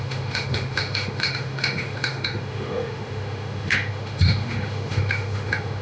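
Wooden rolling pin rolling out dough on a stone countertop: a run of light, even clicks about two or three a second, then a knock and a sharper thump about four and a half seconds in.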